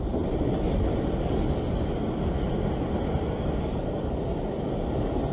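Ocean swell breaking and washing over a rock ledge, with wind buffeting the microphone, a steady rush of noise heaviest in the low end.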